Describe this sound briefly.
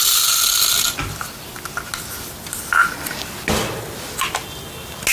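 Lead shot poured from a shot cup down the barrel of a muzzleloading shotgun.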